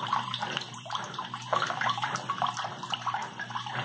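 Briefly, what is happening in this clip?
Water from a tap running steadily into a washbasin, the stream splashing into a pool of liquid in the bowl.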